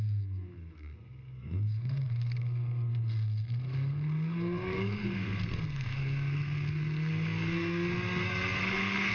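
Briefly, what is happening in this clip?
Car engine blipped a few times.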